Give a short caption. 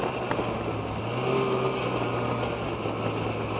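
Snowmobile engine running under way, heard from the rider's seat.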